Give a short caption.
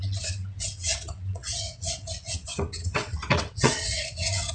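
Ivy gourds being cut by hand with a small knife: irregular light clicks and taps of the blade and vegetables, with a low steady hum underneath.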